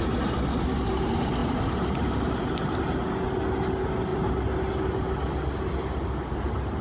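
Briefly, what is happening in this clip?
Class 43 HST power car's MTU diesel engine running with a steady hum over the rumble of the train rolling slowly past, fading gradually as the rear power car draws away.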